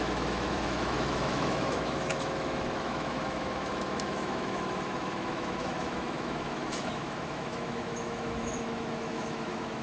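Mitsubishi Fuso QKG-MP38FK city bus heard from inside, its diesel engine and drivetrain running with a steady whine. The low rumble eases about two and a half seconds in, and there are a few light clicks.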